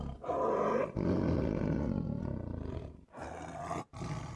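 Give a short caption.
Tiger roaring and growling.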